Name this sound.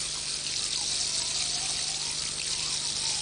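water stream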